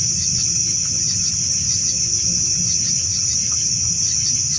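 Steady high-pitched chorus of night insects trilling continuously, over a low rumble.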